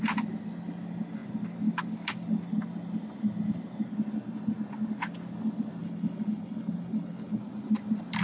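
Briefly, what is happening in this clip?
Plastic snap clips of a Dell Inspiron 17 5000 laptop's palmrest clicking into place as the cover is pressed down along its edges. There are about ten sharp clicks spread out.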